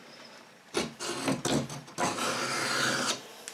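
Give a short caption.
Lie-Nielsen No. 66 beading tool's hardened-steel blade scraping a bead profile into a strip of hard maple.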